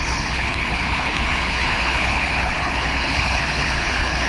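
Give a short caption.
Airbus A320-family jet airliner taxiing, its engines running steadily at low thrust: an even rushing noise with a faint high whine over a low rumble.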